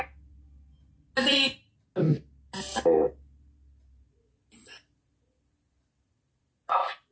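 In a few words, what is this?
throat clearing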